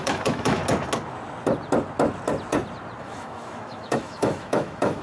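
Hammer blows, struck quickly in three short runs with brief pauses between.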